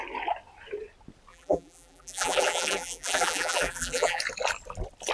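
Water splashing and trickling as cassava tubers are washed by hand, picking up about two seconds in as a run of splashes.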